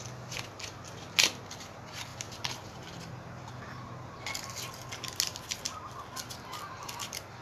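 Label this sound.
paper liners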